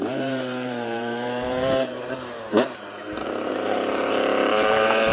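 An engine running and revving: long held notes that slide slowly in pitch, with a quick rev up and down about two and a half seconds in.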